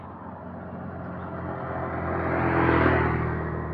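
A motorcycle passing close by, its engine and tyre noise growing louder to a peak about three seconds in and then fading, over the steady hum of other traffic on the road.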